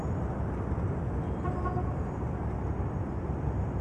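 City street ambience: a steady rumble of traffic, with a faint short tone about halfway through.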